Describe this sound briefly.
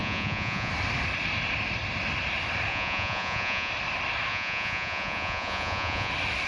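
Boeing 737-800's CFM56-7B jet engines running as the airliner taxis, a steady high whine over a low rumble.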